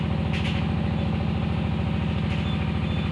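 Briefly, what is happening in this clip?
An engine running steadily at a constant speed, with a few light clacks of clay bricks being stacked onto a cart.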